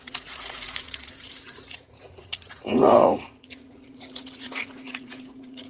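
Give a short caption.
Aluminium foil and paper taco wrappers crinkling and rustling in hand, in small irregular crackles, over a steady low hum.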